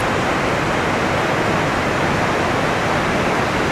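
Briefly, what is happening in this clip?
Steady rushing of river water, a loud, even noise without a break.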